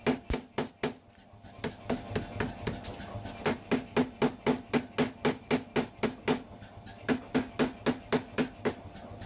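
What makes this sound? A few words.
power hammer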